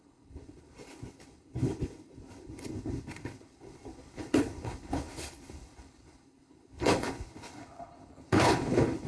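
Scattered knocks, rustles and handling noises as a folded saree is fetched and set down, with the loudest thump just before the end.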